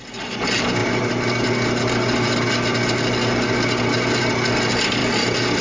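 Drill press running and drilling a hole through a steel flat bar held in a drill press vise: a steady motor hum under the bit's cutting noise. It comes up to full level within about the first second.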